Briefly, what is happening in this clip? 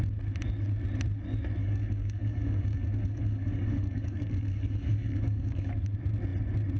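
Wind rushing over the microphone of a bicycle-mounted camera at racing speed: a loud, steady low rumble, with scattered clicks and rattles from the bike and road.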